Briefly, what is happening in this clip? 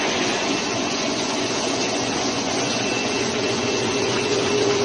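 DX1215 end face milling machine running.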